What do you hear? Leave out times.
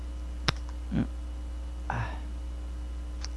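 Plastic film casing being peeled off a stick sausage: a few sharp clicks.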